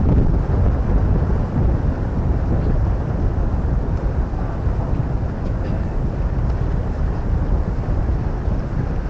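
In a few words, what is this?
wind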